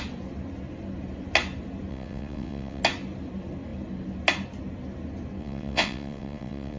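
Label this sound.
metronome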